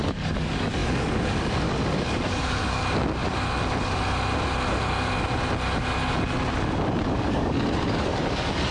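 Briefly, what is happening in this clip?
Supercharged LS V8 jet boat running under way at cruising speed.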